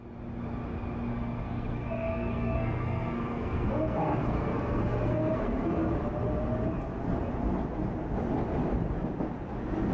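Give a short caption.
CPTM series 8500 electric multiple-unit train running at a station platform.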